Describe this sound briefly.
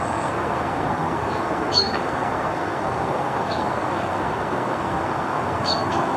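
Short, high bird chirps.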